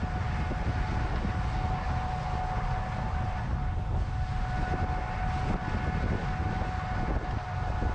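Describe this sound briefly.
Gleaner S77 combine running under load while harvesting corn: a steady engine drone with a constant high whine over a low rumble.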